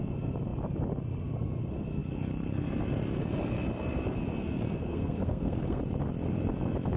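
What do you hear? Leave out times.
Motorcycle engine running while riding along, its pitch rising and falling in places with the throttle, under a steady rush of wind and road noise on the microphone.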